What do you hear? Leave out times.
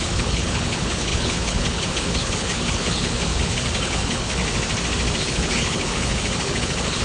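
Many small birds chirping.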